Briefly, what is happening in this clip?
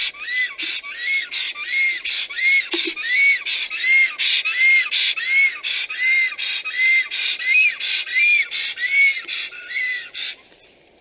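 Male black stork calling on its nest.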